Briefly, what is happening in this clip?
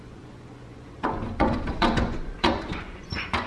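Alaskan malamutes pawing, licking and nosing at a glass door pane: irregular knocks, taps and rubs on the glass.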